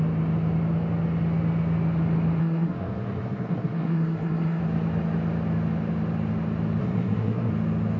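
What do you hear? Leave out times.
Heavy diesel engine of a Komatsu PC2000 mining excavator running under load as it digs and swings, a deep steady drone.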